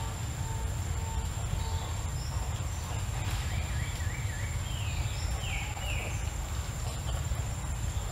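Forest ambience: a steady high insect buzz over a low steady rumble, with a few short chirps around the middle.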